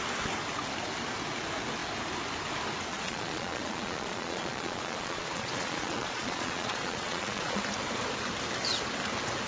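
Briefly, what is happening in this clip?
Shallow river water rushing steadily over rocks around the wader's feet.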